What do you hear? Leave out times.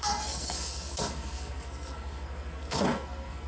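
Knife work on a wooden cutting board, raw pork being cut and handled, with a few sharp knocks and taps.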